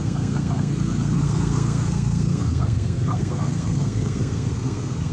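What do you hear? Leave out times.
Indistinct voices of people talking in the background over a steady low rumble like distant traffic.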